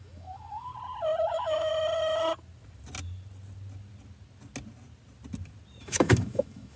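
A hen in the nesting box gives one drawn-out, wavering squawk that rises, holds for about two seconds and breaks off sharply. Small scratches and ticks from the hens shifting in the wood-shaving bedding follow, then a few sharp knocks near the end.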